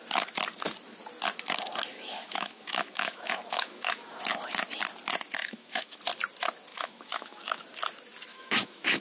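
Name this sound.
scissors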